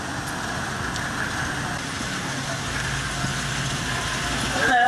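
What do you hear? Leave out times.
Steady outdoor hiss with a low engine hum under it, as from a car idling.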